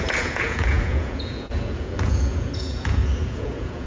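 Basketball bouncing on the court floor during play, a run of low thuds, with several sharp knocks in the first second.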